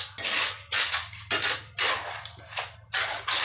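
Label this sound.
trowel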